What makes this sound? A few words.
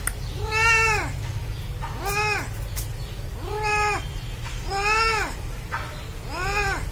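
cat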